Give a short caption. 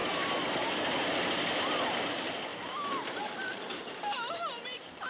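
Roller coaster riders screaming in long, high, wavering cries over the continuous rattling rumble of the coaster cars running on the track.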